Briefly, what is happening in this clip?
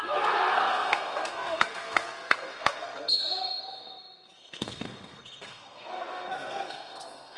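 Futsal ball kicks and bounces echoing in a sports hall, sharp knocks several times over players' shouts.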